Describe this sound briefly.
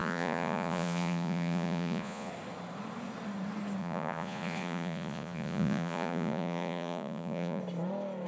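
Audi quattro rally car's turbocharged five-cylinder engine driven hard, its note rising and dropping again and again through the gears.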